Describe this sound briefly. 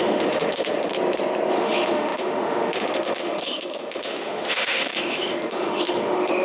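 Wood fire crackling and popping under a cooking pot, with sharp snaps scattered throughout. Birds chirp briefly now and then.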